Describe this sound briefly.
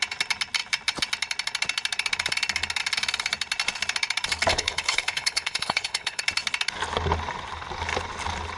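Mountain bike rolling over a leaf-covered dirt trail, heard through a camera on the bike's frame: tyres crunching through dry leaves with the frame and chain rattling over the bumps.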